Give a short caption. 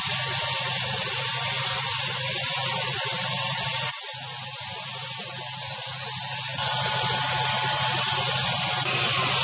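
Large wood lathe running while the spinning wood is worked: a steady high rubbing hiss over a low hum.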